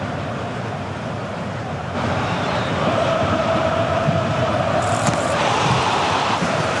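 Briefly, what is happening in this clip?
Steady match-broadcast noise from a football pitch in a largely empty stadium.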